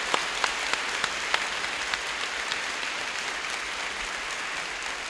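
Audience applauding: many people clapping together, with individual sharp claps standing out, easing slightly near the end.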